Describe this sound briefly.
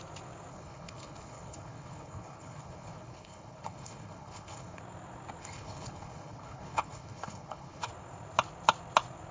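Kitchen knife chopping bitter gourd on a wooden cutting board: a few sharp knocks of the blade on the board, a lull.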